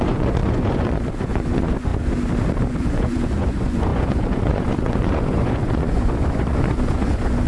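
Mercury outboard motor running steadily while towing a water skier, with wind buffeting the microphone and water rushing past the boat.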